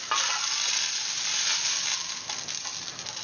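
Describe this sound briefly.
Green chillies sizzling in hot oil in a kadai while a metal spoon scrapes and clinks against the pan to scoop them out.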